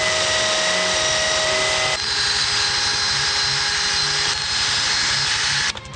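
Cordless drill running, spinning a small brass disc on a mandrel against a sheet of sandpaper: a steady motor whine with a sanding hiss. It starts just after the beginning, its tone shifts about one and a half seconds in, and it stops about five and a half seconds in.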